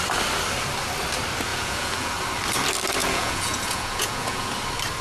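Steady background din of a busy street market, with light metallic clicks of serving tongs: one just after the start and a quick run of them about three seconds in.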